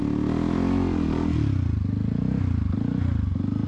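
Dirt bike engine running under load on a hilly trail, its pitch falling and rising as the throttle is worked. Near the end it settles into a steadier, even beat.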